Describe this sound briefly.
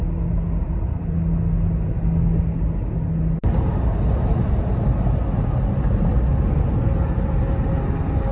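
Car running, with steady engine and road rumble.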